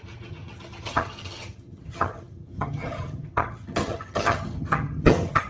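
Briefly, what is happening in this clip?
Kitchen knife cutting tomatoes on a wooden cutting board: a string of irregular knocks of the blade on the board, with scraping between them.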